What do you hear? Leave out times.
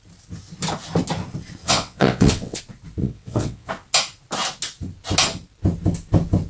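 A metal pry bar knocking, scraping and prying at the wooden trim and header of a door frame, giving irregular sharp taps and knocks.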